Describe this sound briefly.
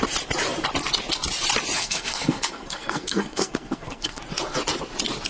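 Close-miked eating sounds.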